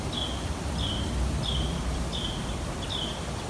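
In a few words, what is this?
jet airliner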